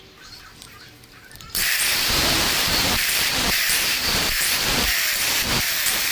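Angle grinder's abrasive disc grinding into a small flat steel bar, starting abruptly about two seconds in and running on as a loud, rough, steady grind.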